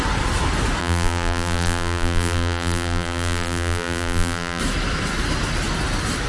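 Steady traffic noise of a busy city street: passing cars and buses making a constant low rumble.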